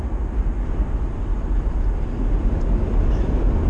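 Steady road and wind noise inside the cabin of a Mitsubishi Outlander PHEV at highway speed into a strong headwind, with its petrol engine running in series hybrid mode.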